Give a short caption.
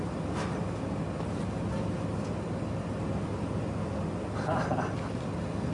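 Wheel dolly casters rolling a car across a concrete floor: a steady low rumble.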